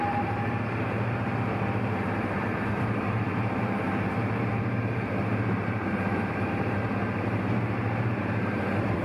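A sightseeing boat's engine droning steadily under way, heard from inside the enclosed passenger cabin, with water rushing and spraying against the hull.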